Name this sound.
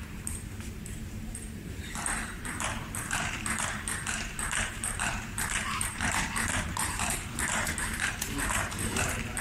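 table tennis ball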